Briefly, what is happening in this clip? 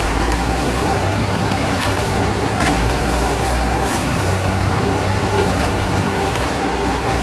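Inside a 2002 MCI D4000 coach bus under way: the Detroit Diesel Series 60 engine runs with a low rumble that rises and falls with load and gear, over steady road noise. A faint steady whine sits above it, with scattered small clicks and rattles from the cabin.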